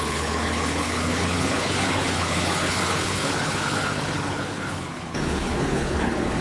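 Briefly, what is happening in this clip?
Heavy diesel truck engine sound running steadily.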